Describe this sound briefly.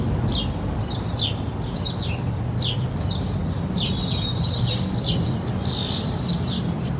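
Birds chirping continuously in quick, repeated high chirps, over a low steady hum of distant traffic.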